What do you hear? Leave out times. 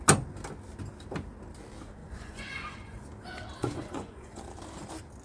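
Tools and parts being handled in a car's engine bay during work on the wiper linkage: scattered sharp metal and plastic clicks and knocks.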